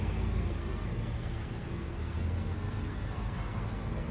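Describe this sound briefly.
Outdoor city traffic noise: a steady low rumble.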